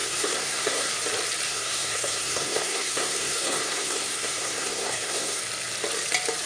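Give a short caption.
Chopped onion, green chilli and tomato sizzling in hot oil in a pressure cooker, with a steady hiss, while a metal ladle stirs them and clacks and scrapes against the pot.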